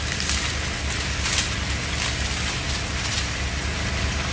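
Chicken pieces sizzling steadily in a hot wok, with a low hum underneath and a few brief crackles.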